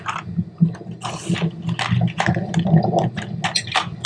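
Water splashing and slapping against a small boat's hull in a quick, irregular run of short splashes, over a steady low hum.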